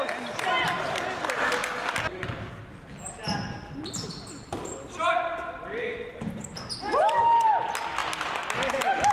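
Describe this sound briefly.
Basketball dribbled on a hardwood gym floor, with sneakers squeaking in short arching chirps several times and voices echoing in the hall.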